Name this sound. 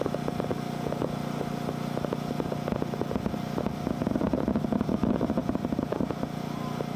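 fireworks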